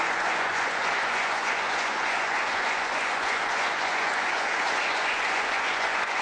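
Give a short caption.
A large audience applauding, a dense steady clapping that holds unbroken throughout.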